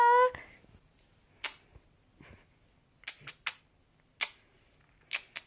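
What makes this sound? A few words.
singing voice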